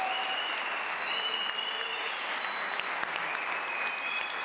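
Audience applauding, with a few high, held whistles over the clapping.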